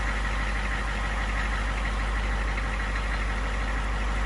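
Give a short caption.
Humvee's 6.2-litre naturally aspirated V8 diesel idling steadily, with a steady high whine over the engine note.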